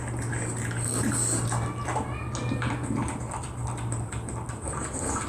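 French bulldog eating dry kibble mixed with tuna from a metal bowl: soft, irregular clicks and crunches of chewing and of food knocking against the bowl.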